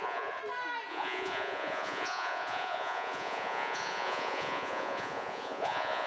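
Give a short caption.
Basketball bouncing on a gym floor as it is dribbled up the court, amid the voices of players and spectators echoing in the gym.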